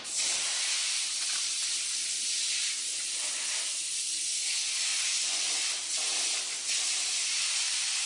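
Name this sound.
compressed air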